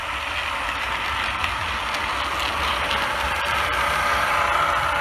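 OO gauge model train running along the track, a steady mechanical whir that grows a little louder near the end.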